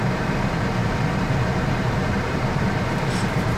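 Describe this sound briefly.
Steady low hum of a car running, heard from inside its cabin.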